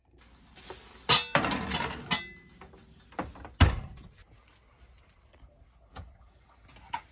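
A clatter and a scraping rustle about one and a half seconds in, then a single loud knock about four seconds in as an oven door is shut, followed by faint small clicks.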